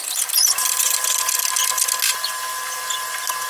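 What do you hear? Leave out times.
Hot oil sizzling in an aluminium kadai as spices and chopped onions fry, with crackling pops and a steel ladle scraping and stirring against the pan.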